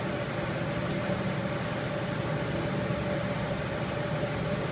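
Steady background machine hum with a faint, constant high whine and no distinct clicks or knocks.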